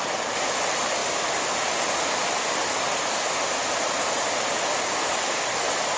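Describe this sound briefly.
Whitewater river rushing over boulders in rapids: a steady, unbroken wash of water noise.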